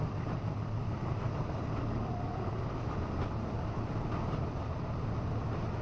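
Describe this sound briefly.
Class 40 diesel locomotive D335's English Electric 16SVT engine throbbing at full power, a steady deep drone mixed with wheel-on-rail noise, echoing inside a brick railway tunnel. The recording is pushed to its limit and overloaded by the loudness.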